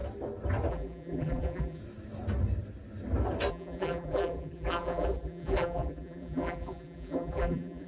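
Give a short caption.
Siemens iQ700 washer-dryer's drum turning slowly in the steaming phase of its smartFinish steam programme.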